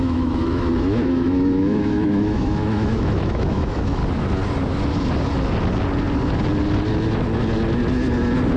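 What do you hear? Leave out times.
2016 KTM 200 EXC two-stroke trail bike engine running while riding, heard from on the bike, its pitch rising and falling with the throttle.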